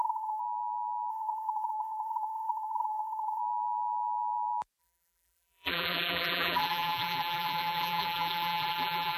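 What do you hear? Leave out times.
Emergency Alert System attention signal for a required monthly test.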